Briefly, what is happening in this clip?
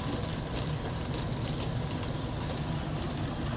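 Large-scale (G-scale) Aristo-Craft model train running on brass track: a steady electric motor hum with the wheels clicking over the rail joints.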